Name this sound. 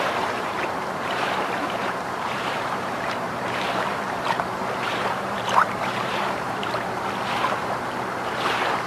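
lapping waves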